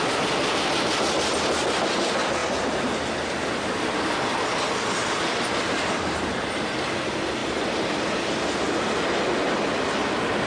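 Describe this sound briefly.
Intermodal freight train's container-carrying well cars rolling steadily past, a continuous noise of steel wheels on the rails.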